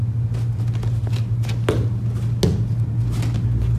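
Bare feet slapping and scuffing on foam martial-arts mats as kids shift and react in fighting stance: a handful of short, sharp slaps. A steady low room hum runs under them.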